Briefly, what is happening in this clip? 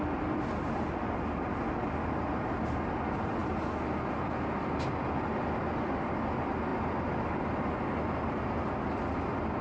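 Steady roar of an Airbus A330-300's cabin noise, engine and airflow sound heard inside the business class cabin, even in level throughout, with a couple of faint ticks.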